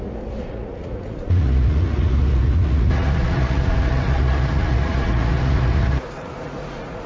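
Steady low rumbling roar of a salt-roasting furnace at high heat, with a faint steady hum over it in the middle. The sound jumps louder a little under one and a half seconds in, drops back about five and a half seconds in, and cuts off suddenly near the end.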